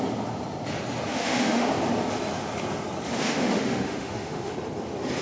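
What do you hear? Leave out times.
Rotary drum onion grader running, onions tumbling and rolling over its steel-rod drum and sliding down the chutes into crates.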